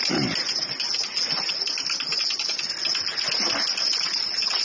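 Steady high-pitched insect buzzing, with fast irregular clicks over it.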